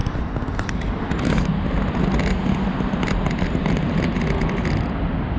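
Steady outdoor city background: a low rumble of distant traffic and wind on the microphone, with a few faint clicks in the middle.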